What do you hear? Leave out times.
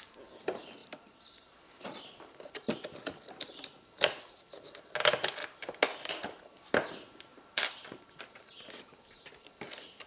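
Irregular light clicks and taps of small screws, washers and plastic parts being handled and fitted by hand into a plastic car bumper.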